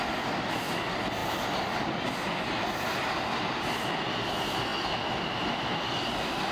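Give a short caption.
R142 subway train pulling into an underground station: steady, loud noise of steel wheels on rail with clicks over the rail joints.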